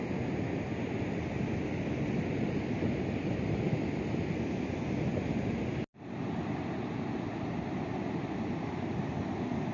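Steady wash of ocean surf breaking on a beach, mixed with wind buffeting the microphone. The sound cuts out for an instant twice, about six seconds in and near the end.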